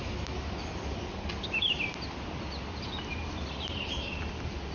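Birds chirping outdoors in short, falling calls a few times, with a few sharp ticks over a steady low hum.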